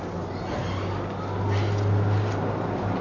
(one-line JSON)
{"title": "Rue Proudhon, Saint-Denis, France - Pallissade and wind in a very little street-YC", "date": "2020-04-12 21:34:00", "description": "Le long de palissade de chantier, du vent les agite, a St Denis durant le confinement", "latitude": "48.91", "longitude": "2.36", "altitude": "39", "timezone": "Europe/Paris"}